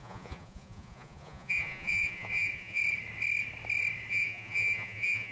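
Cricket chirping in a steady rhythm, about two chirps a second, starting suddenly nearly two seconds in.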